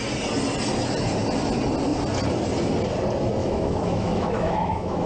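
Ghost train car running along its rail track, a steady rattle and rumble of its wheels.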